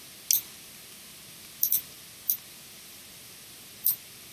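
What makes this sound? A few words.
computer mouse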